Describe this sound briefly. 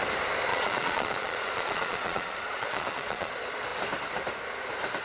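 Train passing close by, its wheels clattering over the rail joints.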